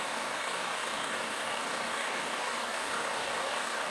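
Lorry engines idling in a stopped queue, a steady running noise with no breaks.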